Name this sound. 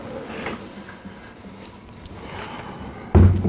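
power drill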